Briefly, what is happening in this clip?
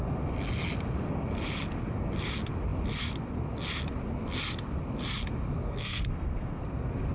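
Steady wind noise on the microphone over running water from a spillway outflow, with a run of short high zips from the fly tackle.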